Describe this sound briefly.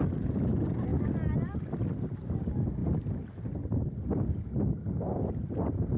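Wind buffeting a phone microphone, with repeated splashes of feet wading through shallow seawater.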